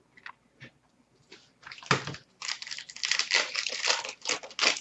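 A 2016-17 Upper Deck SP Authentic hockey card pack wrapper being torn open and crinkled by hand. It starts about two seconds in after a couple of faint ticks and continues as a dense crinkling rustle.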